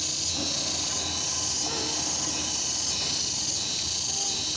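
Steady high-pitched drone of insects calling outdoors, pulsing slightly and evenly throughout.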